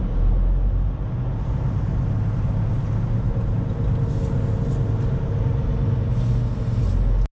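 Semi truck's diesel engine running as it drives slowly, a steady low rumble with a faint steady tone in the middle. The sound drops out suddenly for a split second near the end.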